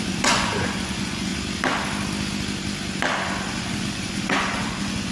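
Five sharp strikes into the trunk of a large tree being felled, evenly spaced about one every 1.4 seconds, as a wedge is driven into the felling cut.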